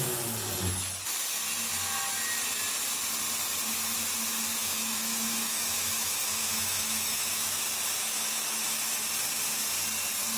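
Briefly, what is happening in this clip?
Angle grinder with a red non-woven abrasive disc polishing a steel cleaver blade.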